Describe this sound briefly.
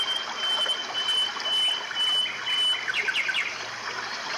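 Steady rush of a rocky stream's water with birds singing over it.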